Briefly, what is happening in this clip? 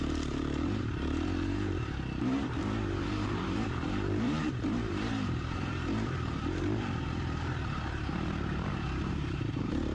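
Motorcycle engine running without a break while being ridden, its revs rising and falling again and again.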